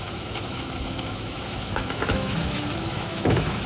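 Seasoning shaken from a spice container over chicken chunks in a hot non-stick skillet, with a few sharp taps or clicks about halfway through and near the end, over a faint steady sizzle.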